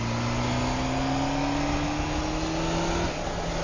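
Honda Hornet motorcycle engine on its stock exhaust, pulling under acceleration. Its pitch climbs steadily for about three seconds, then breaks off with a step down near the end, as at an upshift.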